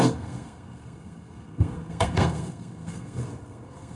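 Flip-up overhead wooden cabinet door pulled shut with a sharp knock. About two seconds later come two more quick clicks, close together.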